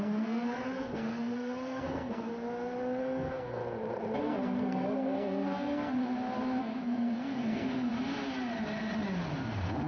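Rally car engines revving high and accelerating hard through the gears, one car after another. The pitch climbs and then drops back with each upshift, about every second or so, and falls sharply just before the end as the next car lifts off and then accelerates again.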